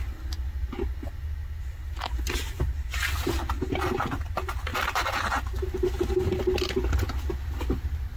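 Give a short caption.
Baby chinchillas' feet pattering and claws scratching on a fabric playpen floor and its mesh side panel: a scatter of faint, irregular taps and scrapes.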